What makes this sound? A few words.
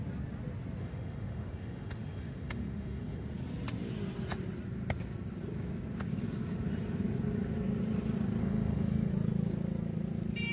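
road traffic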